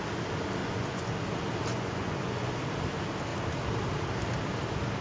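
Steady drone of a tanker ship's machinery on deck: an even hiss over a low, constant hum, with a couple of faint clicks.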